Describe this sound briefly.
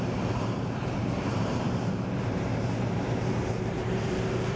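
Steady low drone of engine and tyre noise heard from inside a vehicle's cab cruising at highway speed.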